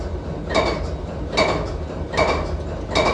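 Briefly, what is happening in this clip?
GE 7FDL16 16-cylinder locomotive diesel engine starting up cold on its first start after storage.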